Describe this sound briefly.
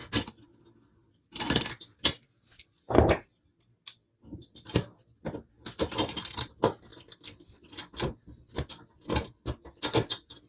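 Irregular clicks, taps and light knocks of the metal parts of a vintage mini balance scale being handled, fitted together and screwed down by hand.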